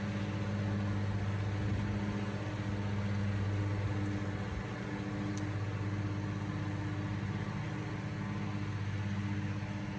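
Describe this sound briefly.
Petrol lawn mower engine running steadily.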